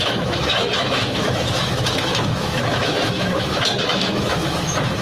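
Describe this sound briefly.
Hitachi hydraulic excavator's diesel engine running steadily under load while its bucket digs into hard, rocky ground.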